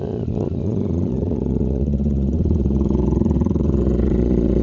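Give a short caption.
Motorcycle engine running steadily while riding along a road.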